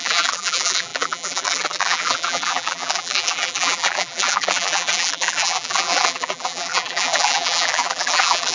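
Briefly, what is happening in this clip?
Toy packaging being handled and pulled apart: irregular crinkling, tearing and sharp clicks and snaps as a Trackmaster toy engine is freed from its box.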